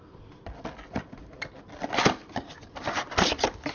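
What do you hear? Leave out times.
A cardboard Panini Prizm football mega box being opened and its packs pulled out by gloved hands.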